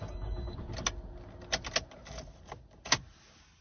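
Car key and key ring clicking and jangling at a Toyota RAV4's ignition: a few light clicks, the sharpest about three seconds in. The engine does not start, because the aftermarket key's chip is not programmed to the car.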